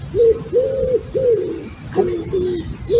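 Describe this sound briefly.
A pigeon cooing over and over in a run of short, low notes.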